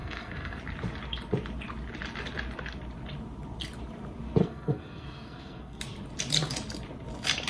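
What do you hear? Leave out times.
Close-up eating mouth sounds: chewing, with wet clicks and smacks, and soda sipped through a straw.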